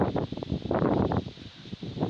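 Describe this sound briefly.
Wind buffeting the microphone.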